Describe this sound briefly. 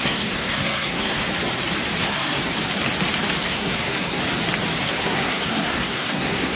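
Heavy rain mixed with hail pouring down, a steady dense hiss of drops and hailstones striking a lawn and paving.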